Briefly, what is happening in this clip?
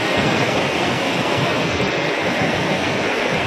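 Mountain stream rushing over rocks and small cascades: a steady rush of water.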